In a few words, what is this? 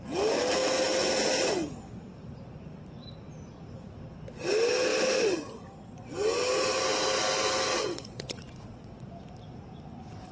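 bubble gun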